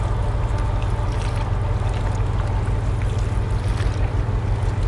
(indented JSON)
{
  "title": "Wik, Kiel, Deutschland - Ship on Kiel Canal passing right to left",
  "date": "2016-08-31 19:58:00",
  "description": "Ship on Kiel Canal passing right to left, some birds and waves following the ship, distant train crossing a bridge\nZoom H6 recorder, MS capsule",
  "latitude": "54.37",
  "longitude": "10.09",
  "altitude": "5",
  "timezone": "Europe/Berlin"
}